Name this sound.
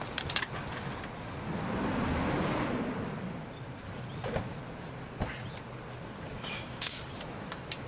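ratchet wrench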